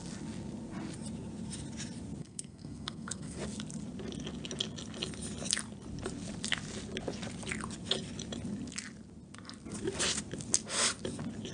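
Close-miked eating sounds: a wooden spoon scoops into a soft strawberry-yogurt cream cake, then come wet mouth clicks and chewing as a spoonful is eaten. The mouth sounds are loudest about ten seconds in.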